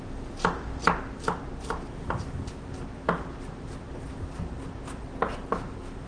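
A knife chopping on a cutting board in a series of quick, irregular strikes, with a pause in the middle and a couple more chops near the end.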